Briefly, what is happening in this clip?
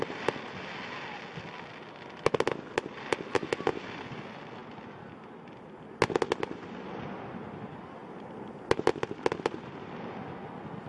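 Fireworks display.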